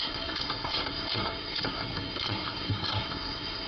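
Ratcheting wrench clicking, about three or four clicks a second, as it snugs up the bolts on a turbocharger's wastegate actuator bracket. The clicking stops a little after three seconds in.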